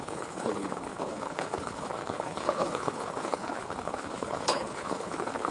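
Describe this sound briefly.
Steady rain falling and dripping, a dense patter of small drops.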